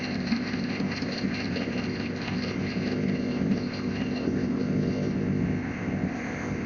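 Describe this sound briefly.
Steady low rumble of tyres and engine heard from inside a car driving at motorway speed.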